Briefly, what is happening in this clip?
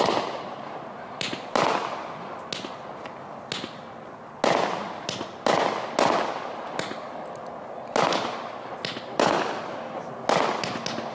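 A Klasek 'Fireworks Show 192' cake, 192 shots of 20 mm, firing.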